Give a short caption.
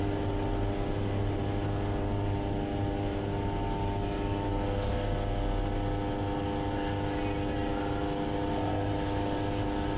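Steady mechanical hum with several constant tones held level throughout, and a faint click now and then.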